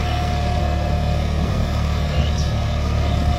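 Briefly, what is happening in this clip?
John Deere 5310 tractor's three-cylinder diesel engine running steadily as it pulls a rotary tiller through wet, muddy field soil.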